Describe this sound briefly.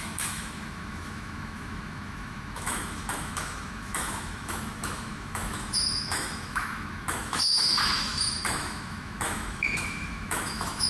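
A table tennis ball clicks back and forth between rackets and the table in quick rallies, many of the table bounces ringing briefly.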